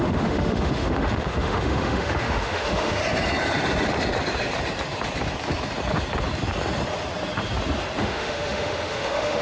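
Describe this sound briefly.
Norfolk Southern intermodal freight cars rolling past: a continuous rumble of steel wheels on rail with repeated clicking as the wheels cross rail joints.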